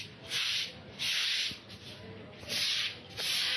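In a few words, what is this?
floor scrubbing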